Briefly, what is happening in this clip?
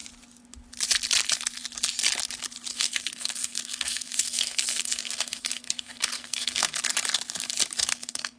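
A baseball-card wax pack being torn open by hand.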